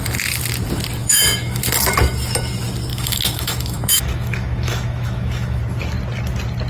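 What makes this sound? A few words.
fork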